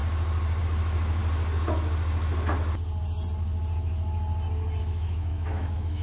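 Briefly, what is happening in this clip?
Heavy-equipment diesel engine running steadily with a deep hum.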